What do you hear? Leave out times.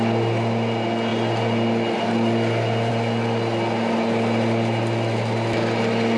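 Ryobi 80-volt battery-electric zero-turn riding mower running with its mulching blades spinning: a steady electric hum that dips briefly now and then.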